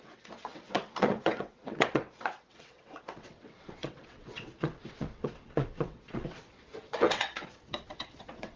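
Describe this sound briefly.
Hard plastic air box housing being fitted by hand: irregular clicks, knocks and rubbing of plastic parts.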